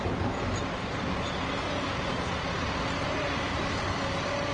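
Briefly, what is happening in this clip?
A Caterpillar 385C excavator's diesel engine runs steadily under load as it digs and swings.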